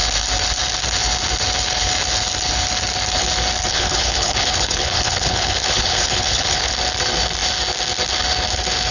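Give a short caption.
Stick welding arc from a 7018 electrode, a steady crackling sizzle as a bead is run along a steel joint.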